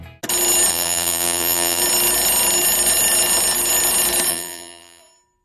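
Alarm bell ringing continuously, in the manner of an alarm clock, starting abruptly and lasting about four seconds before fading out: the timer's signal that the countdown has run out.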